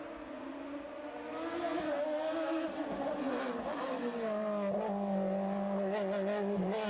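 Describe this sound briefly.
Open sports-prototype race car engine revving hard and easing off again and again as it works through a cone slalom, its pitch climbing and dropping with each burst of throttle and gear change.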